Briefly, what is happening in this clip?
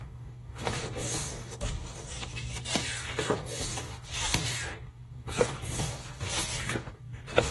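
Pages of a thick photobook being turned one after another: irregular soft swishes of paper and of hands rubbing over the pages, with short pauses between them.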